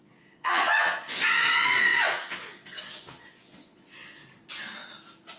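A woman's loud, high-pitched shriek of excited laughter, starting about half a second in and lasting about two seconds, followed by a shorter, quieter burst near the end.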